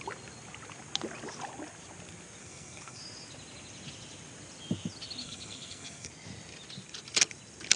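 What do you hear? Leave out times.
Kayak paddling: the paddle dipping and water splashing against the plastic sit-on-top kayak, with scattered sharp knocks and clicks of the paddle and fishing gear against the hull and reel.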